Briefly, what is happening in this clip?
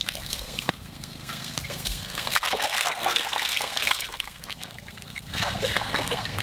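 Water splashing and sloshing in uneven bursts, with scattered short clicks and knocks.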